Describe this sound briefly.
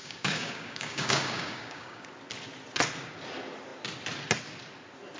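Volleyball serves: a hand slapping the ball and balls thudding on a hardwood gym floor. Several sharp hits, each echoing in the large gym.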